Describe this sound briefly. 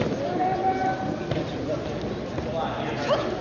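Voices of coaches and spectators calling out in short bursts, with a few short thumps, echoing in a large gymnasium.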